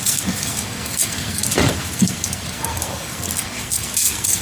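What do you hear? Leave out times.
Scattered light clicks, taps and rustles of hands working wire and cord on a concrete fence post.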